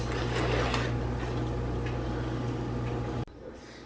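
A steady low hum with faint scraping and tapping from flour being scooped into a measuring cup. It cuts off abruptly about three and a half seconds in.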